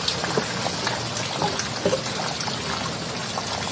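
Steady hissing background noise, with a few faint light taps as an acoustic guitar's body is handled.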